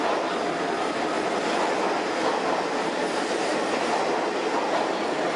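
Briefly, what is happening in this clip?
Subway train running past alongside the platform: a loud, steady rush of steel wheels on rails with some rail-joint clatter.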